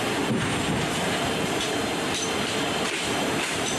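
Loud steady machinery rumble with a few scattered metal clanks and knocks, from heavy cargo handling: a forklift working a cargo container off a C-17's roller-floored cargo deck.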